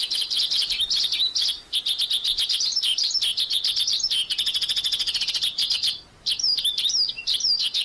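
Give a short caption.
A lark singing: a long, nearly unbroken stream of rapid high chirps and quick down-sweeping whistled notes, with only a few brief pauses.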